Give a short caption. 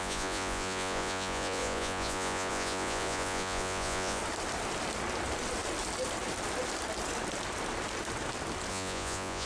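Heavy rain pouring onto a street: a steady hiss thick with the ticks of individual drops.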